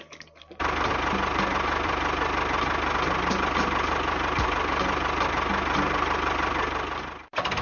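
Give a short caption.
An engine running steadily.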